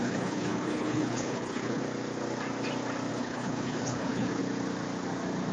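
Waste-wood chipper machine and its feed conveyor running: a steady mechanical hum with an even hiss over it.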